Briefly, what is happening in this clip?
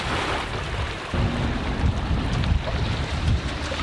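Strong wind buffeting the microphone over small waves lapping at a lake shore.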